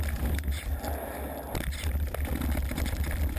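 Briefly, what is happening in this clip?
Wind buffeting the microphone of a handlebar-mounted GoPro on a mountain bike ridden fast over rough ground, with the bike rattling and knocking.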